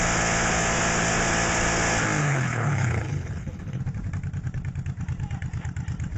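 Loud cruiser motorcycle engine held at high revs, then about two and a half seconds in the revs fall away and it settles into a loping, pulsing idle.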